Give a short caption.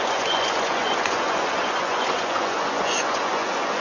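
Mountain stream running steadily over shallow rocky riffles, with a few faint short high chirps and ticks on top.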